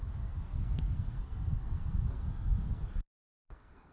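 Wind buffeting the microphone, an uneven low rumble. About three seconds in it drops out to a moment of dead silence, then comes back much fainter.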